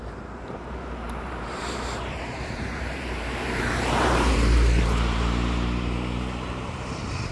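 A passenger car driving past at road speed: tyre and engine noise grows, peaks about halfway through, then fades as the car moves away, its engine tone audible as it recedes.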